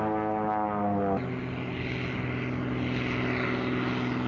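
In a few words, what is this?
airplane engine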